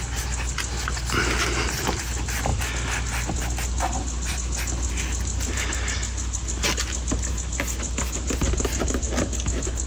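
Rubber door weatherstrip seal being pressed by hand back onto the door-opening pinch weld: faint scattered clicks and soft rustling, with a sharper knock near the end.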